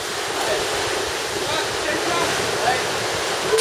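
A steady outdoor rushing noise, with a faint short voice sound near the end.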